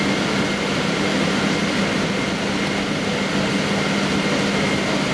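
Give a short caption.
Steady cabin noise inside a Boeing 777-200ER taxiing after landing: idling jet engines and cabin air conditioning make a constant hum with a few steady whining tones.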